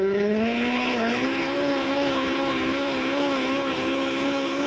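Modified garden tractor's engine running at high revs under full load while pulling a weight sled. Its pitch climbs during the first second, then holds high with a slight waver.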